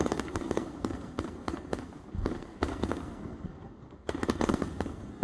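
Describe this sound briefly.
Aerial fireworks bursting overhead in quick strings of sharp crackling pops. The pops come in clusters.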